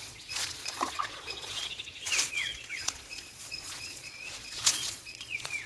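Water dripping and splashing off a wet nylon cast net as it is hauled in by hand through shallow water, in a string of short irregular splashes. Birds chirp in the background with several short downward-sliding calls.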